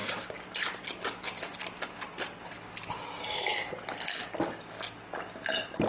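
A man drinking from a drink can: faint mouth clicks at first, then a sip a little over halfway through followed by a run of gulps.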